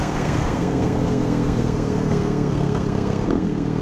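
Suzuki DR-Z400 supermoto's single-cylinder four-stroke engine running under way, its pitch easing slowly down, with a brief change about three and a half seconds in before it holds steady, over a steady rush of noise.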